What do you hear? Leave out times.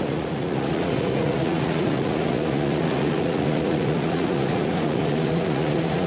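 Claas Jaguar self-propelled forage harvester running under load while chopping corn silage: a steady, loud machine drone over a dense rushing noise of crop being chopped and blown.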